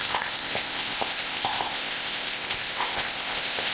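Cooked turkey pieces sizzling steadily in hot oil in a stainless electric wok, with the carrots and onions. A wooden spatula stirs them, giving a few short scrapes and taps against the metal.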